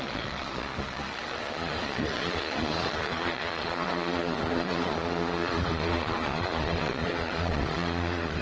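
The twin turboprop engines of a Binter ATR 72 running at taxi power: a steady propeller drone with a hiss over it, growing gradually louder as the aircraft turns and rolls toward the microphone. Wind buffets the microphone near the start.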